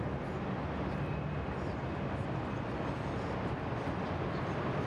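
Eight-wheeled armoured personnel carriers driving past in a column: a loud, steady low engine drone with no let-up.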